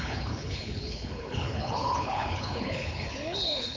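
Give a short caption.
A basketball bouncing on a hardwood gym floor, with scattered voices of players and spectators sounding through a large, reverberant gymnasium.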